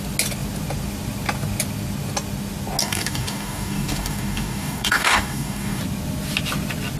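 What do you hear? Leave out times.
Scattered light clicks and taps of a small chip and parts being handled on a workbench as a PLA chip is swapped into a Commodore C16 board.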